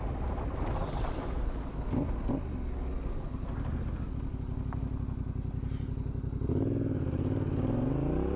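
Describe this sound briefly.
A 2020 Yamaha Ténéré 700's 689 cc parallel-twin engine pulling the bike along a dirt track.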